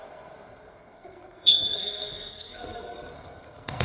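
A referee's whistle sounds about halfway through, one steady high blast lasting about two seconds, over voices echoing in a large sports hall. Just before the end comes the sharp thud of a ball being kicked on the hall floor.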